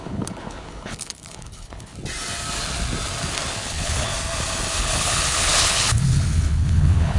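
Crêpe batter sizzling in a hot oiled steel frying pan over embers: a steady hiss that starts abruptly about one and a half seconds in, grows a little louder, and stops suddenly about five and a half seconds in. A few faint ticks come before it.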